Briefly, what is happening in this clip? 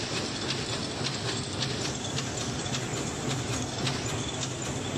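Automatic paper tray forming machine (KY-B) running at production speed as it erects paperboard boxes, a rapid, even mechanical clatter that keeps up without a break.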